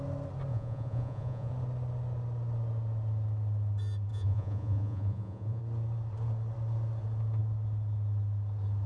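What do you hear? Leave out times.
Caterham Seven's four-cylinder engine heard from inside the open cockpit under race load, its note rising and dropping with gear changes and braking. A few short bursts of rapid rattling clicks break in now and then.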